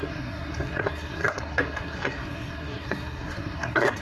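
Irregular light clicks and taps of metal tools and parts being handled on a diesel engine's exposed timing gear train as the injection pump gear is set on its timing marks, over a steady low hum.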